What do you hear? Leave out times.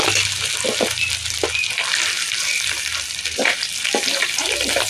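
Hot oil sizzling in a kadai as fried crab pieces are lifted out one by one with a metal spatula, with scattered clinks and scrapes of the spatula on the pan and the steel plate.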